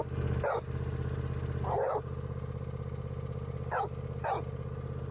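A dog barks five times in short sharp barks at a running riding lawnmower, an old John Deere, whose engine runs steadily underneath. Two barks come close together at the start, one about two seconds in, and two more close together about four seconds in.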